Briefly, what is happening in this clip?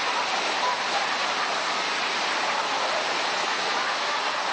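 Sheet of pumped water on a FlowRider surf simulator rushing up the wave ramp: a loud, even rush of water.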